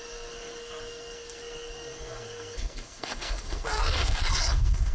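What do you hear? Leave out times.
Zipper on a round padded carrying case pulled open in two long strokes, over a low rumble of handling on the microphone.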